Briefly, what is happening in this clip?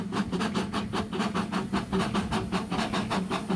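Narrow-gauge passenger carriages rolling past on the rails.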